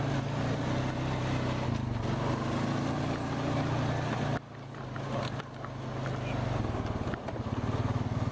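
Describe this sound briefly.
Honda Rancher ATV's single-cylinder engine running steadily as it drives along the trail.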